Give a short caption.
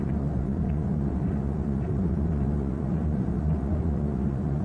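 Steady low mechanical rumble with a faint steady hum above it, even in level throughout.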